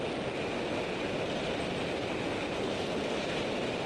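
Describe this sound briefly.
Steady rush of wind over a bike-mounted camera's microphone on a fast downhill ride, mixed with the bicycle tyres rolling on asphalt.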